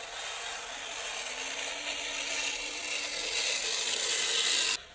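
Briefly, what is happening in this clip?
Electric motor and geared drivetrain of a 1/12-scale RC Kübelwagen crawler whirring as it drives over rock, with a faint rising whine.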